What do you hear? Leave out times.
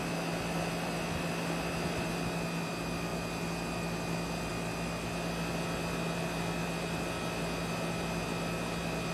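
Central air conditioner's outdoor condensing unit running steadily: the fan's rush of air, with a steady low hum and a thin high tone held underneath.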